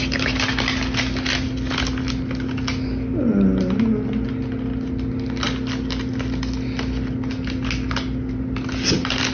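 Paper crinkling and rustling in small irregular clicks as a gift wrapped in printed paper is unfolded and pulled open by hand, over a steady low hum. A short falling voice-like sound comes about three seconds in.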